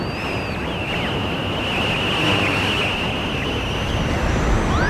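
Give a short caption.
Radio static like a shortwave receiver being tuned.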